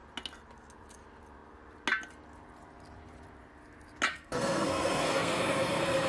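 Pieces of wood kindling clatter into a steel rocket stove's feed door, three sharp knocks a second or two apart. About four and a half seconds in, a handheld gas torch lights with a sudden loud, steady hiss as it is aimed into the door to start the fire.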